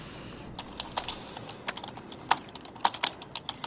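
Typing on a computer keyboard: irregular keystroke clicks, uneven in loudness, one sharper click about two and a half seconds in. A soft hiss runs under the first half-second.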